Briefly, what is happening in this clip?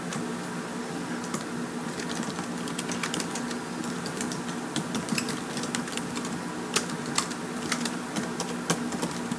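Typing on a computer keyboard: quiet, quick, irregular key clicks over a faint steady hum.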